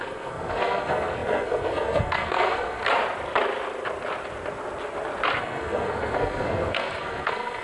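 Skateboards on concrete paving: a string of sharp clacks and knocks from boards hitting the ground, over the rough noise of wheels rolling.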